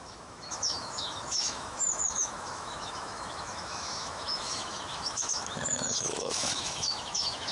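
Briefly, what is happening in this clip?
Small songbirds chirping and twittering, many short high calls, over a light outdoor hiss.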